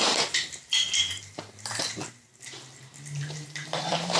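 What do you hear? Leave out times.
A metal teaspoon clinking against a glass mug of water.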